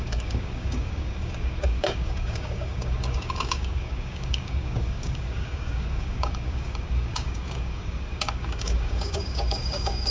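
Scattered small, light clicks of a precision screwdriver and tiny Torx screws as the trackpad screws are backed out and handled, over a faint low hum.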